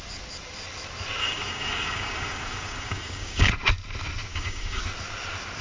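Wind rumbling and buffeting on the action camera's microphone as the jumper hangs and swings on the bungee cord, with a sharp knock a little over halfway through and a smaller one just after.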